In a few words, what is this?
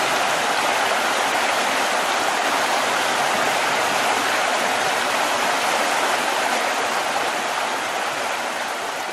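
water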